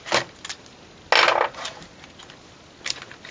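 Plastic packet and acrylic rhinestone sheet being handled and put down on a craft mat: a few light clicks and one louder, brief plastic clatter about one and a half seconds in.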